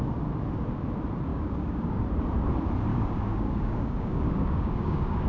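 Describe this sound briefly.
Street ambience of road traffic passing on a city street, with wind buffeting the microphone: a steady low rumble that swells now and then as vehicles go by.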